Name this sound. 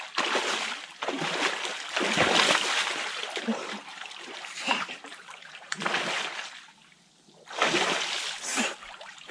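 water splashing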